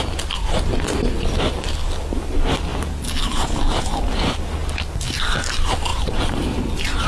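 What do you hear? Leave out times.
Close-up biting and chewing of a frozen ice cake.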